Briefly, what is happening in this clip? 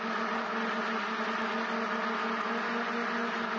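DJI F550 hexacopter's six electric motors and propellers running steadily while hovering, heard from a camera mounted on the frame.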